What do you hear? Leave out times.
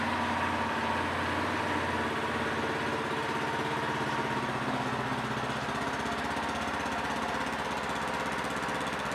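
Kayo Jackal 200 ATV's single-cylinder four-stroke engine idling steadily, freshly started.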